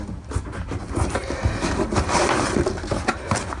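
Rustling of paper and cardboard with irregular light taps and knocks as a cardboard parts box is handled.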